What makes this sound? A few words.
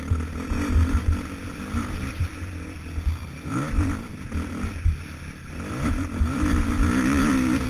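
dirt bike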